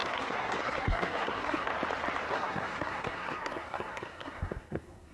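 An audience applauding in a hall, the clapping fading out about five seconds in, heard on an old cassette tape recording.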